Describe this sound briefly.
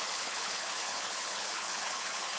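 Yanmar AE447 combine harvester running steadily under load as it cuts and threshes standing grain: a loud, even engine and machinery drone with a constant hum over a broad hiss.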